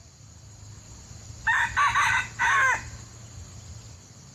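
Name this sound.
junglefowl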